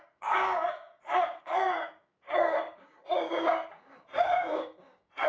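A person's voice in a rapid string of short, loud, pitched outbursts, about one a second, each cut off by a brief gap.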